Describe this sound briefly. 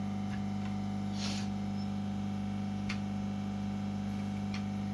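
Steady low electrical hum.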